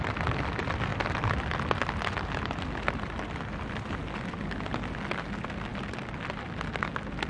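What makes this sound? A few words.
fireworks, rain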